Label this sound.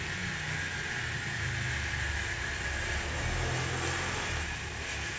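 cat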